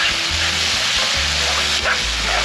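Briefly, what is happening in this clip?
Onions, garlic and tomatoes sizzling steadily in a frying pan.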